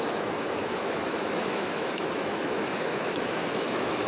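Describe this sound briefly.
Steady, even rush of riverside background noise.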